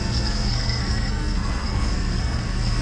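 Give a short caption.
Steady low drone of a sailing catamaran's engine while motoring.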